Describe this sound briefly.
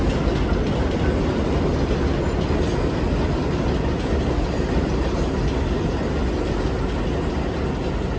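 New York City subway R142A train running away over the elevated steel track.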